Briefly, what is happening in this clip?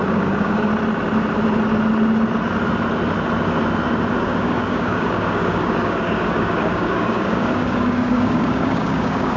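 LS MT240E compact tractor's diesel engine running steadily under load, its rear PTO turning a brush hog (rotary cutter) through tall grass.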